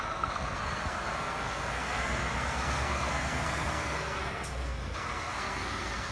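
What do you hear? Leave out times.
Heavy diesel trucks driving past in a run of short clips cut together: engines running with a deep drone and tyre noise, each pass swelling and fading, with abrupt changes between clips.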